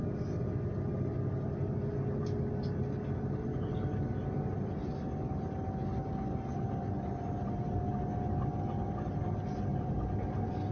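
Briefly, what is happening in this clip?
Passenger train running steadily: a continuous low rumble with faint humming tones that drift slowly in pitch.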